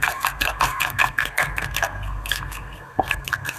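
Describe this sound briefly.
A metal fork beating egg, sugar and oil in a bowl.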